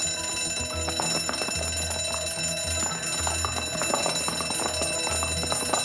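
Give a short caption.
Warship's action-stations alarm: an electric alarm bell ringing continuously and steadily, calling the crew to action stations.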